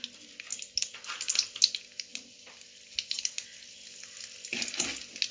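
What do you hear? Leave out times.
Mustard seeds and chana dal frying in hot oil in a kadai, with the seeds crackling and popping throughout.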